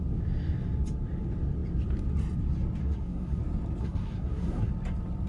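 Steady rumble of a moving passenger train heard from inside an old platskart sleeper carriage: wheels running on the rails, with a faint steady whine and a few light clicks.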